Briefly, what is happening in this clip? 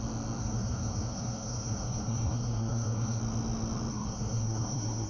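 Motor spinning a persistence-of-vision LED display at a steady speed.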